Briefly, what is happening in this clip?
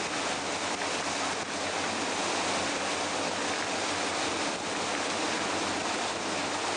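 Speed boat running at speed: a steady rush of water and wind along the hull, with the low hum of its engine underneath.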